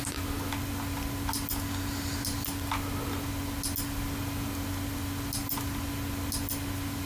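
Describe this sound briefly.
Computer mouse clicking now and then, about a dozen short separate clicks, some in quick pairs, over a faint steady low hum.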